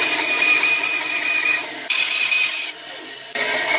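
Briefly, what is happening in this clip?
Bandsaw cutting a thick pine block, a steady noisy hiss with a high whine over it, broken by a few short pauses as the wood is fed and turned.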